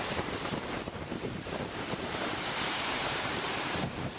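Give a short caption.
Ocean surf breaking and washing in the shallows, with wind buffeting the microphone.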